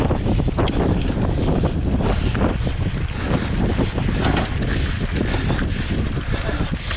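Wind buffeting the helmet or chest camera's microphone as a mountain bike descends a rough dirt trail at speed, with a rapid clatter of the bike's chain and frame rattling over bumps.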